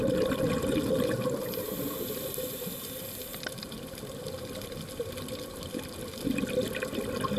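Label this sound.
scuba bubbles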